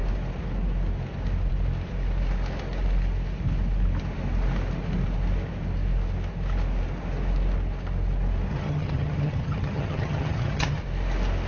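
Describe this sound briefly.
Rain falling steadily on a truck cab and windshield, over the steady low hum of an idling diesel engine.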